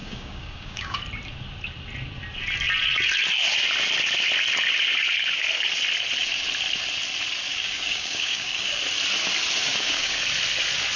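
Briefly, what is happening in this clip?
Short, uneven bursts of water pouring and splashing.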